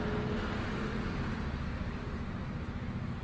Noon, the streets of theCorner, traffic noise, Sony PCM D50+ Soundman OKM II
Taoyuan County, Taiwan, 14 August